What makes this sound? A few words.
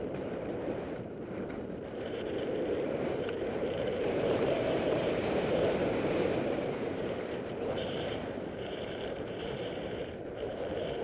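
mountain bike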